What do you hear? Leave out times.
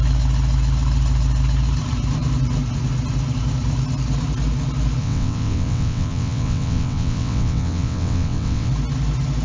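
Small-block Chevy 350 V8 in a 1936 Chevrolet coupe hot rod, idling steadily through short side exhaust pipes with a low rumble. The level shifts slightly a few times.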